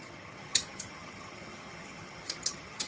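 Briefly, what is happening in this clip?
Black plastic center-pinch lens cap clicking as its spring-loaded side tabs are pinched and released: short sharp clicks, singly and in quick clusters.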